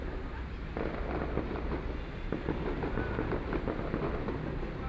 Zhuwei, New Taipei City - Park entrance
Traffic Noise, Far from being applied fireworks, MRT trains through, Binaural recordings, Sony PCM D50 + Soundman OKM II
New Taipei City, Taiwan